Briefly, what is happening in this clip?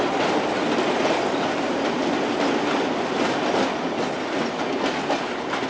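Sydney single-deck electric suburban train running past at close range, its wheels clattering over the rail joints with many sharp clicks.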